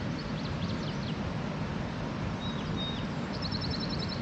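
Natural outdoor ambience: a steady low rush of background noise with a few faint songbird calls on top. These include a short held whistle about midway and a quick high trill of about eight notes soon after.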